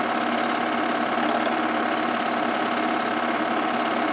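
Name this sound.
film projector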